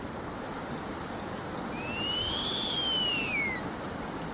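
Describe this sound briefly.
Juvenile Blakiston's fish owl calling.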